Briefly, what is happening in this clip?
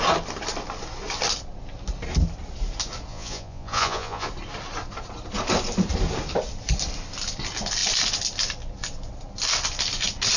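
Crinkling and rustling of a 2013-14 Panini Titanium basketball hobby box being opened by hand: its wrap and cardboard flaps handled and the foil card packs pulled out, in irregular crackly bursts.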